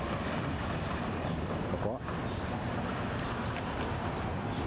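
Loud, steady city street traffic noise: cars running and passing on the road.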